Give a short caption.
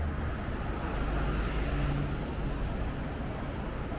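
Street traffic noise with a steady low rumble.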